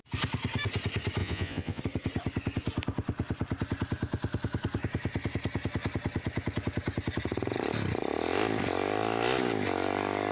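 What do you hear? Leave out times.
Motorcycle engine heard through an aftermarket chrome muffler, loud.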